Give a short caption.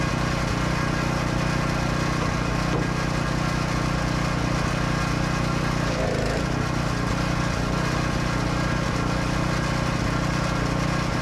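An engine running steadily at a constant speed throughout.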